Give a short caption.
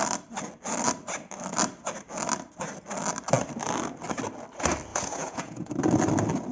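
Slime being mixed and worked by hand or tool.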